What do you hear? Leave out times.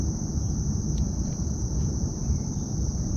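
A chorus of summer insects keeps up one steady, high-pitched drone over a low, even rumble.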